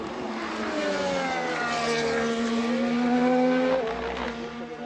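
Formula 1 car's turbocharged V6 engine at high revs as the car passes on track. The engine note dips, then climbs steadily and is loudest about three and a half seconds in. It breaks off about four seconds in, and a steadier engine note follows.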